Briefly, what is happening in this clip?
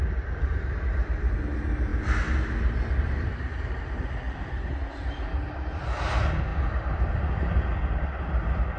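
Steady low rumble of diesel locomotives in a rail yard.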